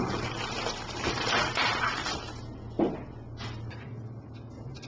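Clear plastic wrapping rustling as a USB cable is unwrapped and handled, then a sharp click and a few light knocks as the cable is plugged into the base of a Blue Yeti microphone.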